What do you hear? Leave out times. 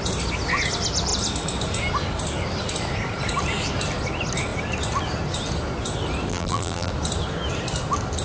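Outdoor bird calls.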